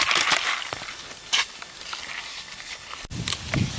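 A few light taps and rustles in the first half second, then steady quiet outdoor background noise, broken by a brief cut to silence near the end.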